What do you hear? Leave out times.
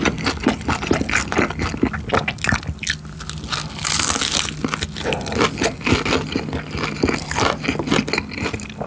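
Close-miked chewing and crunching of food: BHC Bburinkle fried chicken with its crisp, cheese-seasoned coating, and cubes of pickled radish.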